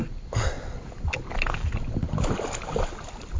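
Close handling noise: irregular rustling, knocks and clicks as a fishing rod and its conventional reel are held and cranked right by the microphone.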